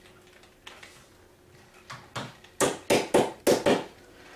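Claw hammer tapping a furniture glide into the bottom corner of a particleboard dresser frame: a quick run of about seven sharp knocks starting about two seconds in, the later ones loudest.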